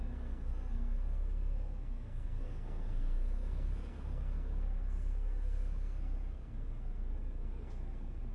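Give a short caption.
Scania timber truck's diesel engine running with a deep, steady drone, heard from inside the cab while the truck is driven slowly.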